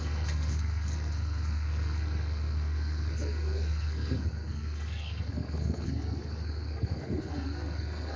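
Domestic pigeons cooing now and then, short wavering calls, over a steady low machine-like hum.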